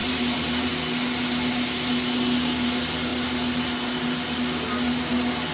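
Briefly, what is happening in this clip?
Circular knitting machines running: a loud, steady mechanical whir with an even hum underneath.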